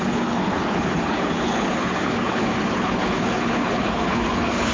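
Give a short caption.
Moscow metro train in the station: a steady rumble with the electric motor whine gliding down in pitch.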